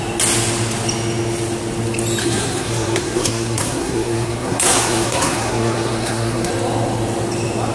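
Badminton rally: rackets strike the shuttlecock with sharp hits, the two loudest about half a second in and nearly five seconds in, with lighter hits between. Shoes squeak on the court floor. A steady hum runs underneath.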